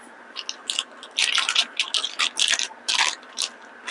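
Plastic vacuum-seal bag crinkling and crackling in irregular bursts as hands pull it open to get a cooked steak out. A few light rustles come first, then dense crackling from about one and a half seconds in until near the end.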